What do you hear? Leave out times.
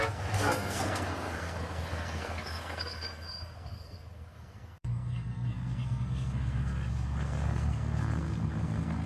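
Passing trains.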